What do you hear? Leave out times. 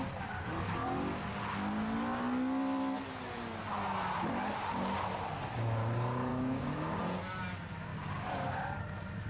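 Toyota Altezza SXE10's engine revving up and falling off again and again as the car is driven hard around a cone course.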